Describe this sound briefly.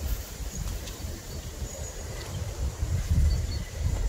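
Lakeside outdoor ambience: a low, gusty rumble on the microphone.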